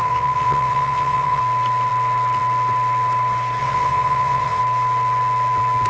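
Steady single-pitched test tone of about 1 kHz from the Binatone 5-star CB radio's speaker as it receives a signal generator's modulated test signal during receive alignment, over a low steady hum. A few light clicks come from the alignment tool on the transformer cores, near the start, about half a second in and near the end.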